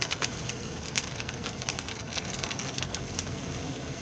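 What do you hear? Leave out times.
Heavy rain drumming on a car's roof and windshield, heard from inside the cabin over the car's steady low drone.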